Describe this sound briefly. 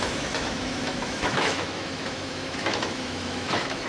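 Caterpillar 320D hydraulic excavator digging into a pile of large rocks: its diesel engine and hydraulics run steadily.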